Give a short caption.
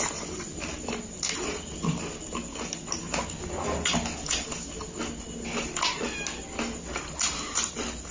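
Close-up eating sounds of sauce-coated fried chicken being bitten and chewed.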